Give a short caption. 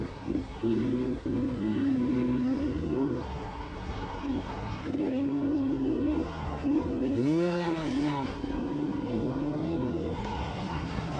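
Enduro motorcycle engines revving hard and backing off again and again, their pitch constantly rising and falling as the throttle is worked.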